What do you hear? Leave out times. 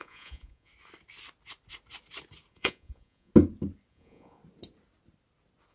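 Hands handling small tools and a model locomotive's metal chassis on a workbench mat: scattered clicks and rustles.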